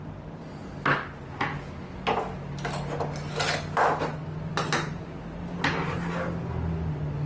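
Small hand tools and a coaxial cable clicking and knocking on a wooden tabletop as they are handled and picked up, about ten sharp taps spread over several seconds, the first the loudest. A low steady hum runs underneath.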